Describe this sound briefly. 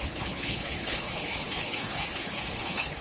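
Horizontal band sawmill running steadily, its motor and blade going without a break, with rattling and clatter from the machine and its log carriage on the rails.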